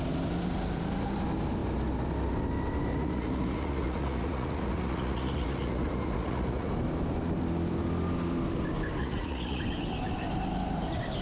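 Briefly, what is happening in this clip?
Racing go-kart engines running on a track, the engine pitch wavering up and down as they accelerate and lift through the corners.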